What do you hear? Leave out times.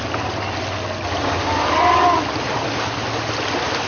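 River water rushing and splashing around elephants wading in it.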